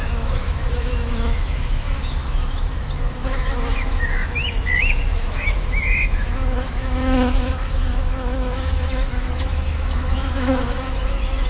Friedhof Lilienthalstr., Berlin, Deutschland - bees at the water container
cemetery Friedhof Lilienthalstr., Berlin, bees gathering at a water container became attracted to the microphones
(Sony PCM D50, Primo EM272)
25 April 2021, ~14:00